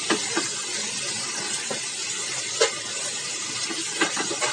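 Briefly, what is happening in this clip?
Chicken pieces sizzling as they are sautéed in spiced masala in a pot over a gas flame.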